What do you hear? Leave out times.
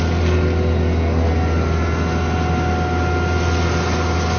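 CAT 299D3 compact track loader's diesel engine running hard, driving a Cimaf forestry mulcher head grinding through brush. A steady loud drone with a whine whose pitch shifts a little now and then as the head takes load.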